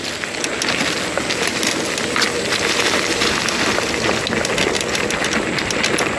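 Mountain bike rolling fast over a dirt trail covered in dry leaves and twigs: steady tyre noise with frequent clicks and rattles from the bike, picked up close at the handlebars.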